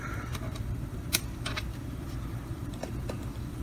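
A few faint, scattered clicks and taps of a plastic LCD writing tablet and its stylus being handled, one a little sharper about a second in, over a low steady room hum.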